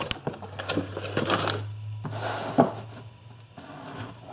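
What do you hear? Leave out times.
Spyderco Native 5 folding knife slicing a red bell pepper into strips on a plastic cutting board.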